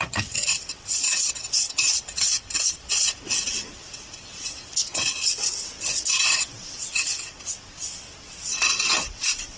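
A small sharp stone scraping along the edge of a bone blade to shape it, in short rasping strokes that come in bunches, the last bunch near the end.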